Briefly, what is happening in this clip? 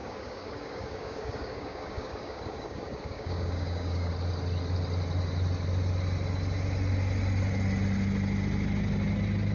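Adelaide Metro 3000-class diesel railcars: a railcar's engine hums steadily and grows louder as it pulls out along the platform.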